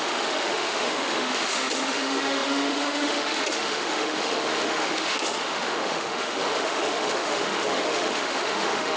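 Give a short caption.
Wind rushing over a helmet-mounted action camera and road traffic passing on a busy highway while riding a road bike.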